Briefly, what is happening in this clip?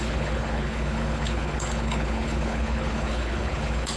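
Steady low room hum of a running appliance, with scattered light clinks of cutlery against ceramic dishes.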